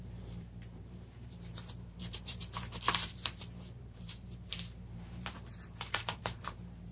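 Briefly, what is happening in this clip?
Handling noise of a fabric wrist guard being pulled on and its Velcro strap worked.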